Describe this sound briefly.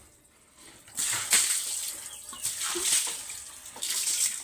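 Water dashed from a container over a pig and onto the concrete floor of its pen, splashing in about four separate dousings.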